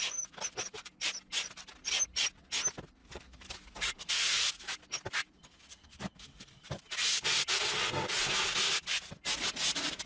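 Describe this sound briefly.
Hands rubbing and scraping over the wooden panels of a dog whelping box. First comes a run of short, irregular strokes.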